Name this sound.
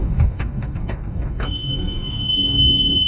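boat engine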